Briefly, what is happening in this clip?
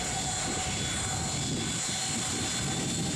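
Icelandair Boeing 757's twin jet engines whining at taxi power as the airliner rolls past.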